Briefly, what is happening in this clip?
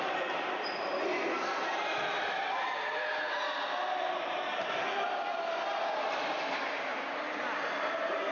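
Indoor futsal game in a large, echoing sports hall: continuous overlapping shouts and chatter from players and spectators, with ball bounces and shoe squeaks on the court floor.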